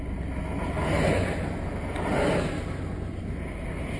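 Road noise inside a moving truck's cabin: a steady low engine and drivetrain hum under the rush of tyres and wind, swelling twice as traffic moves past.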